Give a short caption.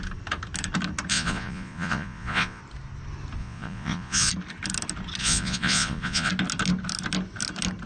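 Ratcheting wrench clicking in quick runs as a new nut is run down on the bolt of an air-conditioning line brace.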